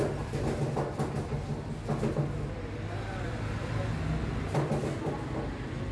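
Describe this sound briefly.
Domestic pigeons cooing several times over a steady low hum.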